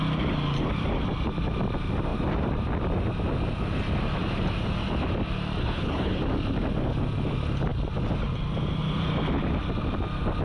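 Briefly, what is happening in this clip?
Small motorcycle engine running at a steady riding speed on a rough dirt track, its note rising and falling a little with the throttle, mixed with wind noise on the microphone.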